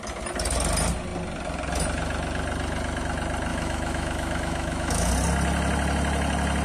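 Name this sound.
tractor engine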